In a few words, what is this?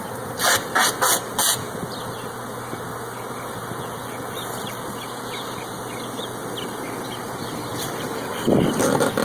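bee swarm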